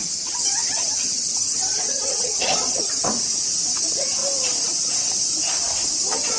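Steady, high-pitched drone of a summer insect chorus, unbroken throughout. Faint talk and a couple of short knocks sit beneath it.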